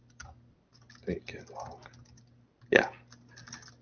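Laptop keyboard being typed on: a run of scattered key clicks as terminal commands are entered, with a brief spoken "yeah" near the end.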